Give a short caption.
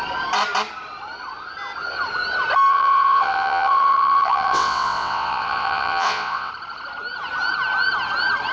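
Several fire truck sirens sounding at once, their rising and falling wails overlapping throughout.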